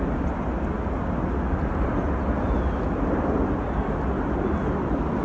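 Steady low rumble of outdoor background noise with no distinct events.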